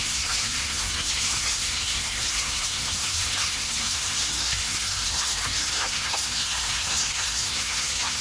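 Water pouring steadily out of the return pipe into the bottom of a plastic sieve filter box as it fills.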